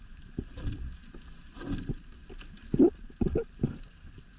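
Underwater sound of a diver swimming: irregular low thumps and swishes of water moving against the camera, a cluster of them about three seconds in.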